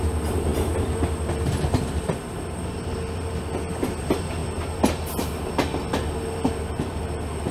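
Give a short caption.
Express train running, heard from an open coach window just behind its WDP4D diesel-electric locomotive: the engine drones steadily throughout.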